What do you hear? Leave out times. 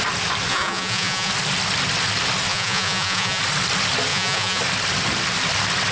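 Breaded chicken pieces deep-frying in a stainless steel fryer of hot oil, a steady dense sizzle.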